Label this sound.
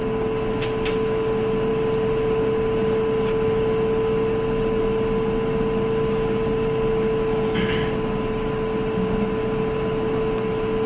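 hum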